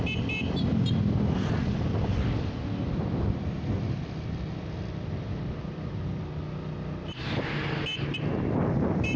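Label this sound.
motorcycle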